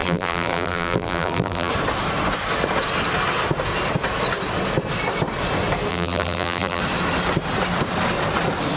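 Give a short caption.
Riveted steel passenger coaches of a steam-hauled train rolling past close by: steel wheels clicking over rail joints over a steady rumble.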